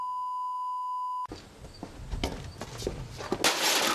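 A steady high beep lasting just over a second. Then a loud crack near the end as a sledgehammer smashes a plastic desktop printer, with small plastic pieces clattering.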